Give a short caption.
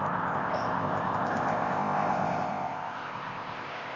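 Jet engines of an American Airlines Boeing 787 airliner make a steady broad rush.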